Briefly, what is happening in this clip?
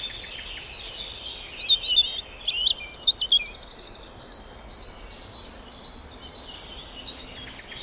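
Several songbirds singing and calling over one another in rapid trilled and warbled phrases, with a thin, steady high tone running underneath.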